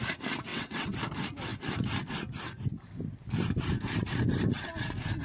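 Rapid, even rasping strokes, about five a second, that break off briefly about three seconds in and then resume.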